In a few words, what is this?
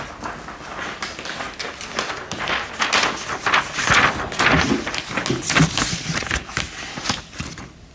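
handling noise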